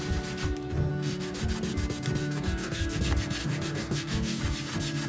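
A damp cloth rubbed briskly back and forth over oiled oak parquet, a rapid run of dry scratchy strokes. It is wiping off a water stain where the wood grain has risen and the surface has turned rough.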